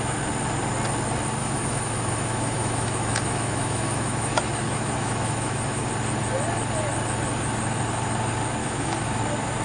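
Steady background hum and hiss with a faint, evenly pulsing high trill. Two short clicks come about three and four seconds in, the second the loudest.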